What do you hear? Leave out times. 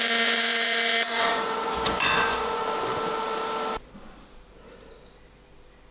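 Pulse MIG welding arc: a steady buzzing hum made of several held tones.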